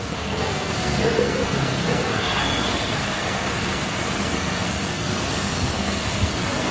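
Steady hiss of meat slices sizzling on a hot ridged grill plate over a portable gas stove, with faint voices in the background.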